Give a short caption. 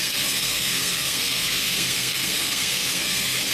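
Meat patties sizzling in hot oil in a frying pan, a steady, even hiss, with a faint low hum underneath.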